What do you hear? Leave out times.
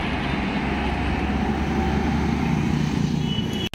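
Busy city street traffic: a steady din of passing buses, cars and motorbikes.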